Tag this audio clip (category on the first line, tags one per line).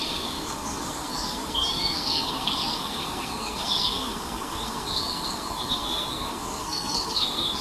Soundscapes > Nature
modified-soundscape
data-to-sound
soundscape
sound-installation
Dendrophone
nature
phenological-recording
natural-soundscape
weather-data
raspberry-pi
alice-holt-forest
artistic-intervention
field-recording